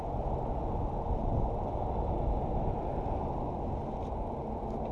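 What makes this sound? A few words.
wind noise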